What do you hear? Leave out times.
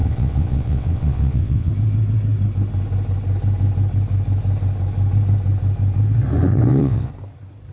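1971 Oldsmobile 98's 455 V8 running at a steady idle while the car creeps forward.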